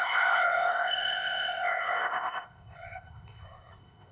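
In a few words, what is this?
rooster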